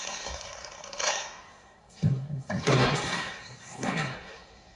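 Angle grinder with a cutting disc winding down after a cut through steel tube, fading away over about two seconds. Then three clunks of hard objects being handled or set down, the loudest about three seconds in.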